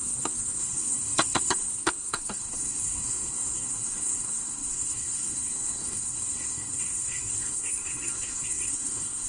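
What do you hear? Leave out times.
Steady high-pitched insect chorus.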